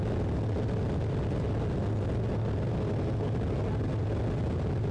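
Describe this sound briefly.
Cabin noise of an Embraer 170 on its takeoff roll: its GE CF34-8E turbofans at takeoff thrust give a loud, steady roar, mixed with the low rumble of the wheels on the runway.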